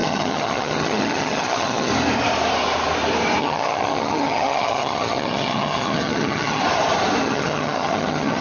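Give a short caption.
Passenger train hauled by an EU160 electric locomotive passing close by.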